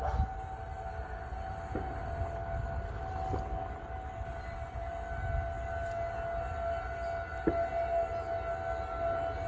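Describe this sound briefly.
Federal Signal 2001SRN outdoor warning siren sounding a steady wail for a severe thunderstorm warning, its pitch holding nearly level while it swells louder and fades again. A low rumble runs underneath.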